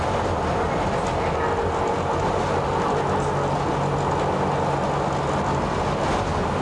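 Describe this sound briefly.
Tram in motion on its rails: a steady rumble of wheels and running gear.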